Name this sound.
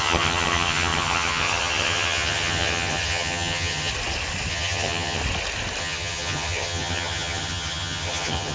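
fish splashing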